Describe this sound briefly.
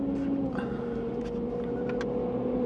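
A car engine humming steadily at idle.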